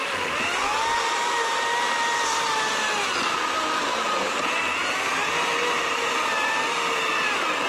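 Stihl MSA 120 C battery-powered electric chainsaw cutting steadily through a thick log. The motor's whine dips in pitch and recovers several times as the chain bites into the wood.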